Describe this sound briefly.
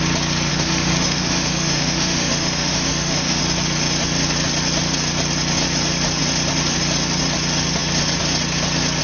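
Harbor Freight Predator 212cc single-cylinder four-stroke engine running steadily, driving a military air compressor that is pumping up its tank as the pressure climbs past 150 psi.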